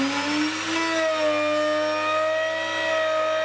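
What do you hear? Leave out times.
Table-mounted router with a 3/4-inch bit spinning up.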